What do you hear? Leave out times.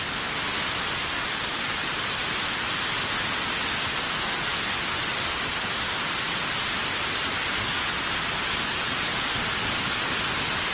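Compressed gas hissing loudly and steadily through the hose and valve of a large steel cylinder fitted with a pressure gauge, starting as the valve is opened.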